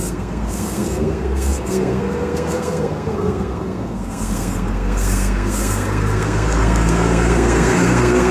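A motor vehicle's engine running close by, its low hum shifting in pitch and growing louder over the last few seconds, with rustling as the phone is handled.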